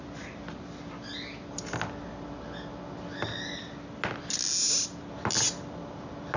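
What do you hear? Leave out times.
Small magnet balls clicking and snapping together in a cardboard box.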